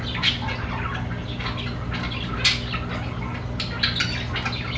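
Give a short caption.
House sparrows chirping: short, sharp chirps at irregular intervals throughout, some coming in quick clusters.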